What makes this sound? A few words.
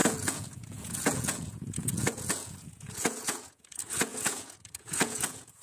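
jab planter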